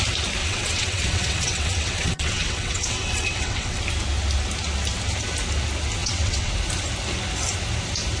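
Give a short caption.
Cutlets shallow-frying in oil: a steady sizzle with scattered small crackles and pops over a constant low hum.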